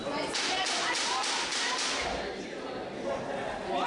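About six sharp slaps in quick, even succession, roughly four a second, lasting about a second and a half, over voices in a large hall.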